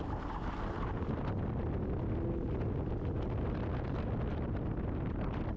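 Wind buffeting a camera microphone mounted on the outside of a car moving at speed, a steady low rumble, with the car's engine faintly audible underneath.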